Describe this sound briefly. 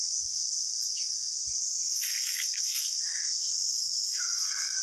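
Steady, high-pitched drone of insects.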